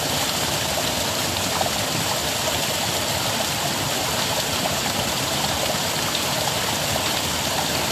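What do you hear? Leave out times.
Water gushing steadily from a pipe outlet and splashing onto rocks into a shallow pebbly stream, a constant rushing splash.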